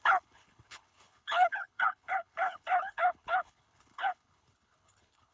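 Beagle puppies giving short, high-pitched yips. There are two at the start, then a quick run of about seven, and one more a little later.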